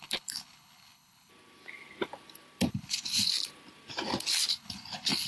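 Hands handling thin threads and rustling over a cloth-covered work board: a couple of faint clicks first, then irregular rustling and scraping from about three seconds in.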